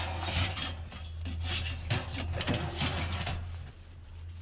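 Steel bed-frame rail being shoved into a car's cargo area against a load of scrap metal: a run of clanks, knocks and scrapes that eases off near the end. A low steady hum runs underneath.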